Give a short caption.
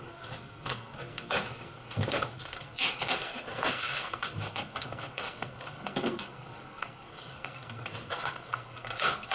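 Irregular clicks and taps of hands and a plastic pry tool against a Dell Vostro 3550 laptop's plastic bottom cover as it is worked loose.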